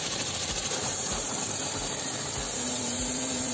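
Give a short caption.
Mechano 2200 W, 160 bar electric pressure washer running, its jet hissing hard against a motorcycle's rear wheel and hub.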